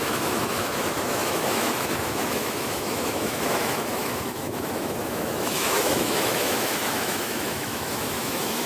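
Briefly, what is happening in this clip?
Ocean surf breaking and washing up the beach in a steady wash, with wind buffeting the microphone.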